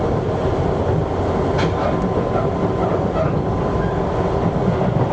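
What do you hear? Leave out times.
Tobu 8000 series electric train running at steady speed. The traction motors and gears give a steady hum under the running noise, and the wheels click over rail joints from time to time.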